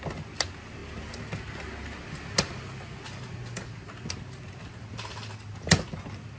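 Scattered sharp clicks and light taps of metal handling as MIG welding wire is worked through a welder's wire feed mechanism. The loudest click comes a little past five and a half seconds in.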